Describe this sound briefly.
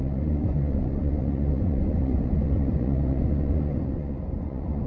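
Airliner cabin noise during descent for landing: a loud, steady low rumble of jet engines and rushing air, with a faint steady hum running through it. The level eases slightly a few times.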